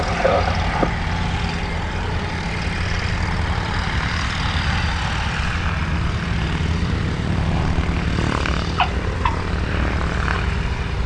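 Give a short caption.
Propeller aircraft engine running steadily.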